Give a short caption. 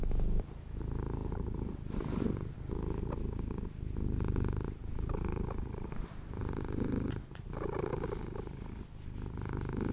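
Domestic cat purring close to the microphone while having its chin scratched.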